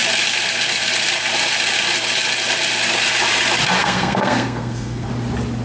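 Electric food processor running for about four and a half seconds, its blade chopping cooked bacon strips finely, then switched off. A couple of knocks follow near the end.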